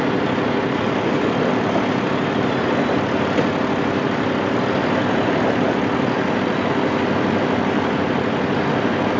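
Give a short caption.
A John Deere 210K tractor loader's diesel engine runs with a steady note while the machine works.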